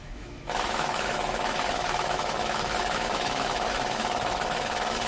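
Banknote counting machine running a stack of bills through: a steady, fast mechanical flutter and whir that starts suddenly just under a second in.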